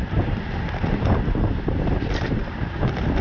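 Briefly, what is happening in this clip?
Steady wind noise buffeting the microphone of a bike-mounted camera on a road bike racing at about 26 mph, with a few brief clicks scattered through it.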